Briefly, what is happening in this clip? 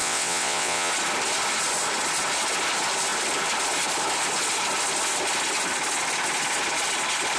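Belt-driven sugarcane roller crusher running loud and steady with a fast rattling clatter, as cane stalks are fed through its steel rollers.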